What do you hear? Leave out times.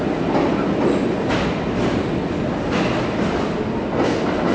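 A Pullman Standard R46 subway train pulls into the station and runs past along the platform: a steady rumble, with the wheels clacking sharply and irregularly over the rail joints.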